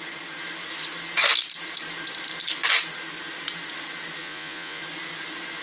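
Metallic clicks and clatter from an opened hard drive's metal casing and parts being handled and turned over, with a burst of clattering about one and a half seconds in, then a few light clicks.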